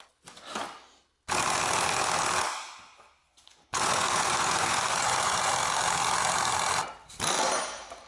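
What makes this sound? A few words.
impact wrench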